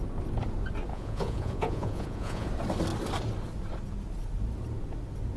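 Vehicle engine and drivetrain rumbling low inside the cab as it crawls along a wet dirt trail, with a cluster of light clicks and taps about one and a half to two and a half seconds in.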